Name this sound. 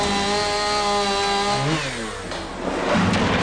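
chainsaw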